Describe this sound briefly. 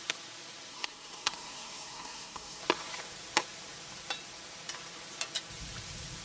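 Scattered sharp clicks and knocks of a knife, a plastic cutting board and a stainless steel bowl as chopped vegetables are cut and tipped into the bowl.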